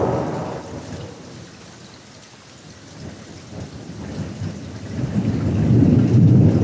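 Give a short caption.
Thunder in a rainstorm.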